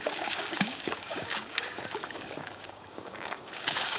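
Splashing and sloshing of a hooked largemouth bass thrashing at the water's surface, in irregular bursts, loudest near the end.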